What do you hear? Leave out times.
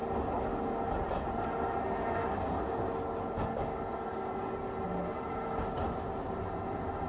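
Hankai Tramway Type 351 tram running, its nose-suspended traction motors whining in several steady tones over the rumble of the wheels, with clicks from the rail joints.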